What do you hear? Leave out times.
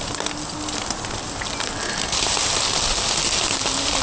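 Shashlik skewers of meat grilling over hot charcoal.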